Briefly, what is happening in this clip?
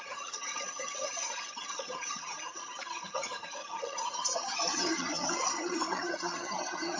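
Water gushing steadily from the 3-inch discharge pipe of a running electric water pump.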